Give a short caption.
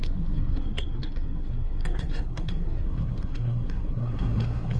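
Scattered sharp metallic clicks and rattles of sailboat rigging hardware being handled, over a steady low engine hum from a vehicle idling.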